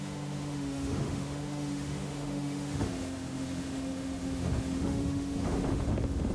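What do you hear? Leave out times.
Speedboat engine running at speed with a steady drone.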